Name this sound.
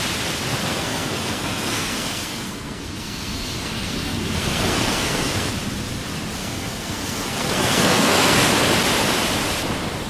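ocean waves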